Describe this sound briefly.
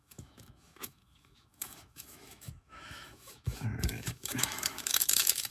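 Hockey card pack wrapper torn open and crinkled.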